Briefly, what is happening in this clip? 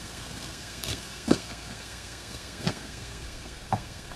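A chef's knife cutting steaks from a blacktip shark on a plastic cooler lid: irregular sharp knocks as the blade strikes the lid and chops through the body, about ten in all.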